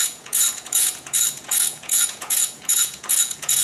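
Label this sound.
ratchet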